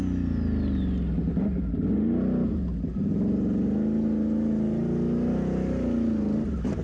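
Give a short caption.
Can-Am Renegade XMR 1000R ATV's V-twin engine revving up and down over and over.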